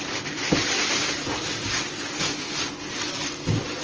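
Cleaver slicing through raw pork fat and knocking on a plastic cutting board twice, about a second in and near the end, over a steady hiss.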